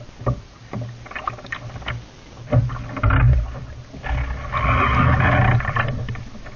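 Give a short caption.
Water sloshing and splashing against a sea kayak's hull and paddle during sculling strokes, heard close up from a camera on the deck with a low rumble.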